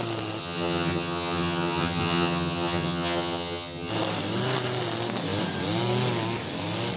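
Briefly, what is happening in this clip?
Husqvarna 542RBS backpack brush cutter's 42cc two-stroke engine running at high speed while cutting thick cogon grass. Its pitch keeps dipping and rising as the cutting head swings through the grass and takes the load.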